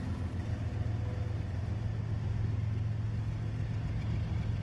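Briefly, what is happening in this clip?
Diesel freight locomotives passing with their engines running in a steady low rumble.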